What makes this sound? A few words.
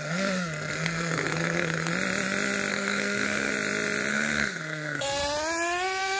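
nitro RC engine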